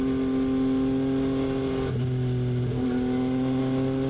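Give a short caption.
Yamaha MT-09's three-cylinder engine running through a Revoc SP carbon full exhaust system while riding at speed. The engine note holds or slowly rises.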